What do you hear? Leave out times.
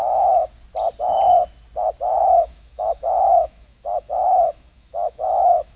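Spotted dove cooing.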